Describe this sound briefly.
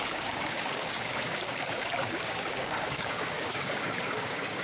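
Running water, like a stream flowing steadily, with small splashes and ticks.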